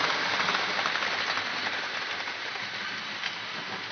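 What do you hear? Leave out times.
Hornby OO-gauge Coronation Scot model trains running around the layout track, a continuous rattling whirr of motors and wheels on rail that swells and fades several times as the trains pass close by.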